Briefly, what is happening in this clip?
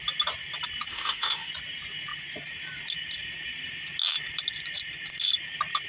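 Small steel nuts and washers clinking and tapping as they are handled and set onto the studs of a Hyundai D4BB diesel's cylinder head.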